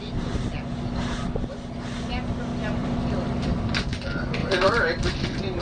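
A boat's engine idling with a steady low drone, and voices briefly heard a little past two-thirds through.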